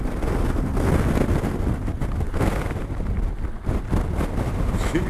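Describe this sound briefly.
Motorcycle engine running at a steady road speed with wind noise on the microphone, the engine note shifting a few times as the rider changes speed.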